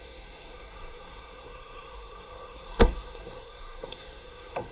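Fibreglass deck locker hatch being closed: one loud thump about halfway through, then a lighter knock from the lid and its flush stainless latch near the end.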